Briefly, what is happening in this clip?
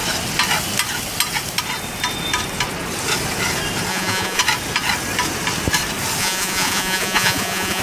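A metal spatula scraping and clicking against a flat griddle as it stirs egg with chopped spring garlic and coriander, over a steady sizzle of frying.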